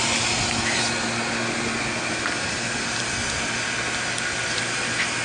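Car driving slowly along a street: steady engine and road noise with a low hum, easing off slightly.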